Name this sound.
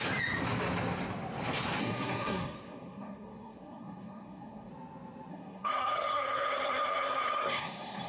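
train door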